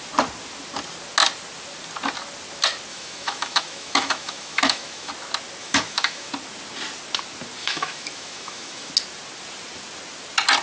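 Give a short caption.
Screwdriver working the LCD hinge screws of a laptop: irregular small clicks and taps of the metal tool on screws, hinge bracket and plastic case.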